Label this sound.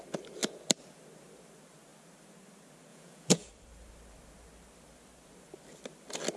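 airsoft rifle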